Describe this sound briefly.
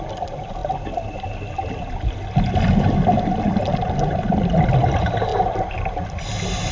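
Scuba diver breathing through a regulator, heard underwater: a hiss on each inhalation.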